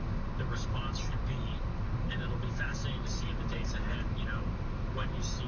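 Steady low road and tyre rumble inside a car driving on a rain-soaked freeway, with faint talk from a news broadcast over it.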